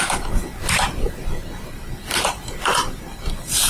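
Computer keyboard keystrokes: about six separate, unhurried clicks, a pair near the start, one about a second in, a pair around two and a half seconds and another near three seconds, as a number is typed into a field.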